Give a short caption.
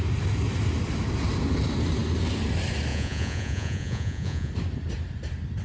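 Loaded coal hopper cars of a freight train rolling past at close range.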